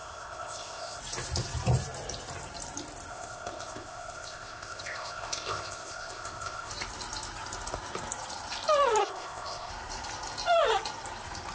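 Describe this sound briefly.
Handheld shower head running.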